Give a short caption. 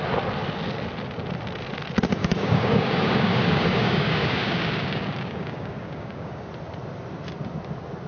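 Aerial fireworks display.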